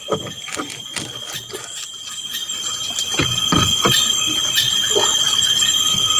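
A knife chopping small bait fish against a wooden plank, a string of irregular knocks. Steady high-pitched night insects run underneath.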